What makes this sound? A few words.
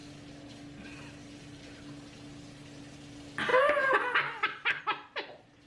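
laughter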